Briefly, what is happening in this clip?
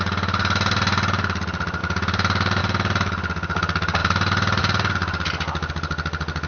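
A motor vehicle's engine running steadily.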